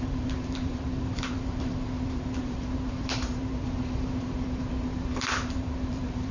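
Peregrine falcon tearing at quail meat with its beak: scattered soft clicks and ticks, with one louder sharp snap about five seconds in. A steady low hum runs underneath.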